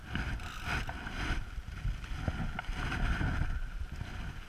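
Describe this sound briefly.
Mountain bike riding down a rough dirt trail: wind rumbling on the camera's microphone, with frequent clattering knocks from the bike over the ground and a steady high whine underneath.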